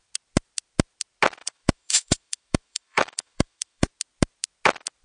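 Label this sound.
ticking effect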